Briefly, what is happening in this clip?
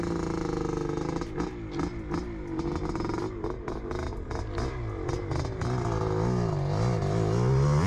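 Two-stroke Yamaha motocross bike running.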